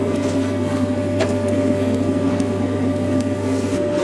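Steady hum of the coal forge's air blower, with a sharp knock about one and a half seconds in and another near the end.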